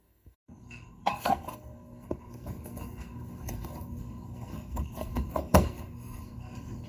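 Clicks and light knocks of a video doorbell's cover being handled and fitted into place, with one louder click late on, over a steady low hum.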